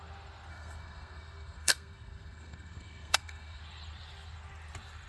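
Two sharp cracks about a second and a half apart, then a fainter click, over a steady low wind rumble.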